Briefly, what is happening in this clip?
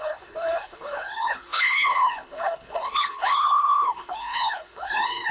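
Three-week-old white Swiss shepherd puppies whimpering and squealing.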